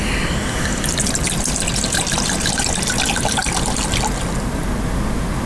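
Red wine poured from a glass bottle into a wine glass, gurgling for about three seconds, starting about half a second in, over a low steady hum.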